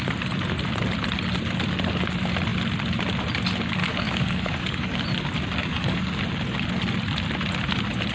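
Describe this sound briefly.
Light rain falling steadily on leafy vegetation and a wet rice field, a constant hiss dotted with the patter of single drops.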